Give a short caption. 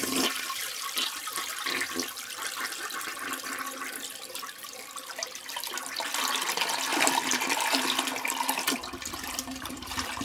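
A toilet flushing.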